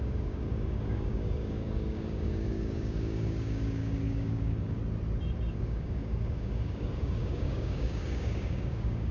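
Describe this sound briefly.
A car driving at speed on a highway, heard from inside the cabin: a steady low rumble of tyres and engine.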